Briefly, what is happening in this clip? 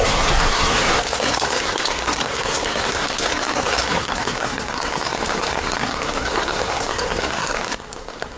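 Rain falling: a steady patter with scattered sharp drips.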